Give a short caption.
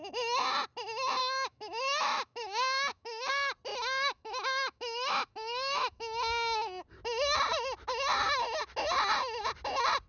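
Hand-blown predator call sounding a prey distress sequence.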